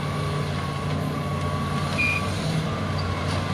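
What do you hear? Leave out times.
Fiat Kobelco EX355 crawler excavator working: its diesel engine runs at a steady note with a steady whine above it, while the bucket digs gravel, giving a few sharp knocks.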